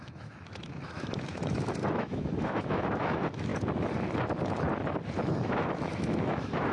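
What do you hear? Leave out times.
Wind rushing over an action camera's microphone at riding speed, mixed with knobby mountain-bike tyres rolling over dusty dirt and loose stones and the bike knocking and rattling over bumps. The noise is steady and loud apart from two brief lulls.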